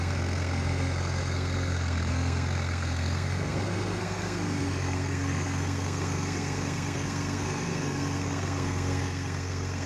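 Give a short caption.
Backhoe loader's diesel engine running steadily at low revs as the backhoe works in mud.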